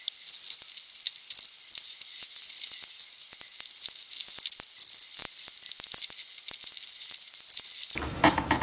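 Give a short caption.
Cured carbon fibre and resin part being handled and prised off its plastic mould by gloved hands.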